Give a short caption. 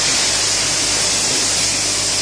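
Bottle elevator and belt conveyor running: a loud, even hiss with a steady low hum underneath.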